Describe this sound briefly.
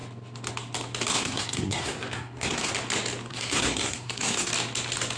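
Silver metallised anti-static bag crinkling and crackling as it is pulled open and handled, in quick irregular bursts.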